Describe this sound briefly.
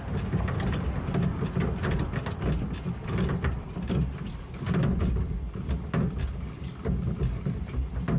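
Spare-tire hoist under a 2009–2014 Ford F-150 being cranked up with the jack rod: continuous rapid clicking and rattling from the winch and rod over a low rumble, as the steel cable is wound back in.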